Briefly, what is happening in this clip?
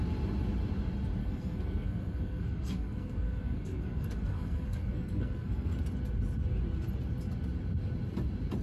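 Cabin noise of a Boeing 737-900 taxiing, its CFM56 turbofans at idle: a steady low rumble.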